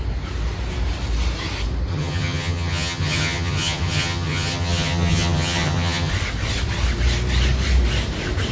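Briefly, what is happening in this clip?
A brush scrubbing a foamy car tyre in quick, repeated scratchy back-and-forth strokes, over a steady low rumble.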